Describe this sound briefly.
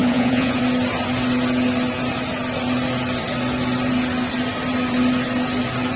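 Ultrasonic webbing cutting and punching machine running with a steady hum and high-pitched whine, with a few sharp clicks.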